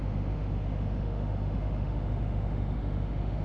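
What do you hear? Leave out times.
Crane truck's Caterpillar 3126B diesel engine running at a steady, unchanging speed, driving the hydraulics as the National telescopic crane boom swings and raises.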